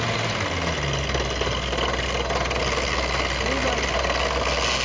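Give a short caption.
Crawler-mounted rock drill rig drilling a blast hole in rock: its engine runs steadily under the rapid hammering of the drill and a hiss of noise.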